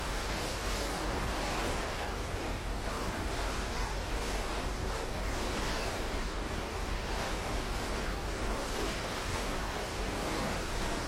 Sound effects > Other
250801 195708 PH Ship travelling in the seas
Ship travelling in the seas. (Take 1) I made this recording on a ferryboat travelling between Calapan city and Batangas city (Philippines), pointing the recorder to the bow of the ship. One can hear the sea waves on the hull, and the engine/machinery of the ship in the background. Recorded in August 2025 with a Zoom H5studio (built-in XY microphones). Fade in/out applied in Audacity.
ferry, field-recording, motorboat, ship, travelling, trip, water